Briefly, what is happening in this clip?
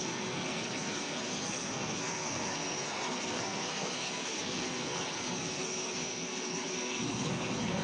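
Angle grinder grinding a welded steel-rod frame: a steady rushing hiss with a thin high whine.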